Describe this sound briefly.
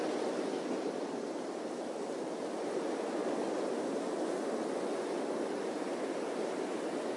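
Ocean surf on a sandy beach.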